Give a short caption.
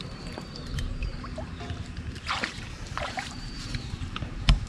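Water splashing and sloshing as a hooked magur (walking catfish) thrashes at the surface and is lifted out on the line.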